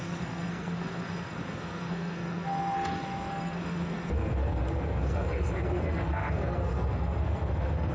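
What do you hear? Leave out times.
Toronto subway train (a Toronto Rocket on Line 1) running into an underground station and braking to a stop.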